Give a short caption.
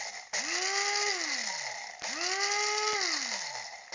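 Krups electric blade coffee grinder pulsed in short bursts, grinding a tablespoon of dry rice to scour out coffee residue. Each press spins the motor up to a whine with the rice rattling against the blade, and the pitch falls as the motor coasts down on release.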